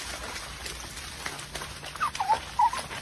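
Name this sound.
water splashing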